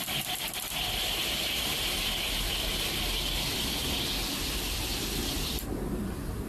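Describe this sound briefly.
A rail of six BMW M54 fuel injectors firing water under pressure for a flow-volume test.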